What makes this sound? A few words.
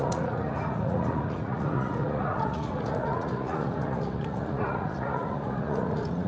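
dogs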